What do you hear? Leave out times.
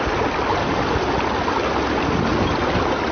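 Shallow stream running over rocks, a steady rushing babble of water.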